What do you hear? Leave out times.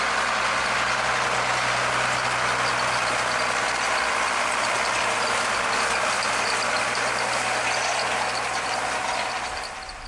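Ford New Holland 7840 tractor's diesel engine running steadily while it pulls a Fella rotary grass rake.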